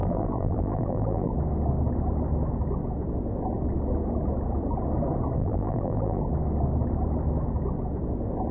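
Steady, muffled underwater rumble, heard through a submerged camera's waterproof housing, with a low hum and nothing bright or sharp in it.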